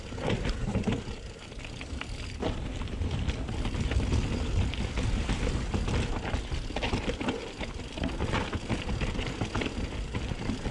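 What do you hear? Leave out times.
Mountain bike rolling over a rough trail: tyres on dirt and gravel, with frequent knocks and rattles from the bike over bumps and a low rumble underneath.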